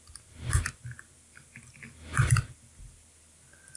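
Two short clicks from computer input, about a second and a half apart, over near silence: keys or a mouse button used to run code.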